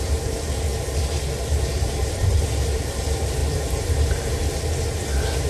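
Kitchen faucet running water steadily into the sink and down the drain, an even hiss, during a test for a leak at the sink drain.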